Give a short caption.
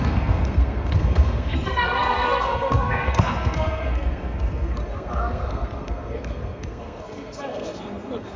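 A futsal ball thudding as it is kicked and bounces on an indoor court floor, with players' shouts and calls among the knocks.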